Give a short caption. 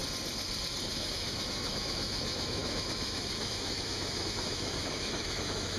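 Old-style circular-saw sawmill and its chain sawdust conveyor running.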